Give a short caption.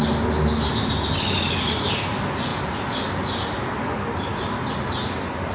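Small birds chirping in short, repeated calls.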